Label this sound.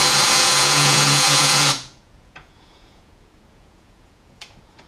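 cordless ratchet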